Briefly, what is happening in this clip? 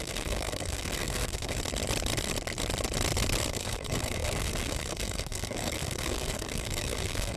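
Mountain bike descending a loose gravel track at speed: a loud, continuous rumble of wind on the bike-mounted camera's microphone mixed with tyre noise and the rattle of the bike over stones.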